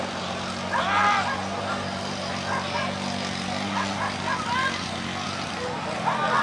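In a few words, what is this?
lure machine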